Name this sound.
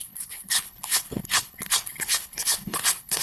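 trading cards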